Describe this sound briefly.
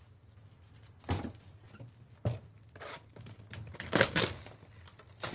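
A cardboard Bowman Chrome Mega Box being torn open and its wrapped card packs pulled out: a handful of short tearing and crinkling sounds.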